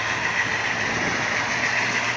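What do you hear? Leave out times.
Humvee's V8 diesel engine running at low speed as the truck crawls slowly across the lot, with a steady high whine that grows louder as it rolls closer.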